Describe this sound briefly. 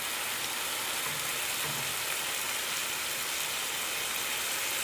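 Chicken and chopped red onion sizzling steadily in hot oil in a frying pan while a spatula stirs them.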